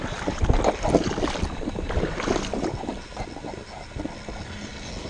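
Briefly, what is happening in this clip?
Spinning reel being wound by hand, with rustling, knocks and scraping from handling the rod close to the camera.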